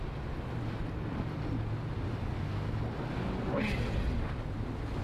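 Outboard-powered boat running past at speed: a steady low engine drone with the rush of its wake, and wind buffeting the microphone. A brief rise in hiss about three and a half seconds in.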